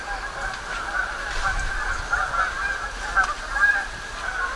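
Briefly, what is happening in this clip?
A flock of geese honking, many calls overlapping in a continuous chatter.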